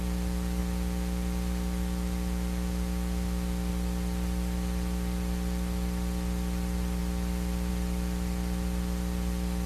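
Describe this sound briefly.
Steady electrical mains hum with buzzing overtones over a constant hiss, unchanging throughout and with no other sound over it.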